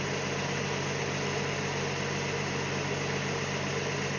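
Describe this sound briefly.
Steady drone of running machinery: a low engine-like hum with a hiss over it, unchanging throughout.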